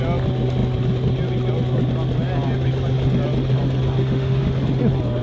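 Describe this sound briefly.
Small outboard motor on an inflatable boat running steadily, churning the water.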